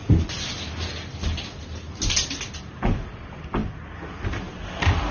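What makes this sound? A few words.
sliding door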